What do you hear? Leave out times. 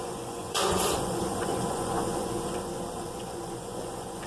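A man drinking from a can held tipped up to his mouth.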